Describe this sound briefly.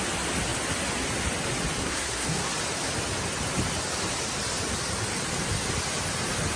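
Mikaeri Falls, a tall waterfall, pouring: a loud, steady roar of falling water.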